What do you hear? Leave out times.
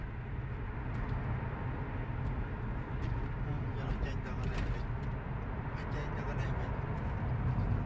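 Steady low road and engine rumble inside a moving car's cabin.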